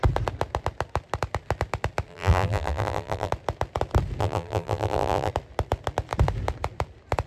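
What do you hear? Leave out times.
Pyrotechnic display.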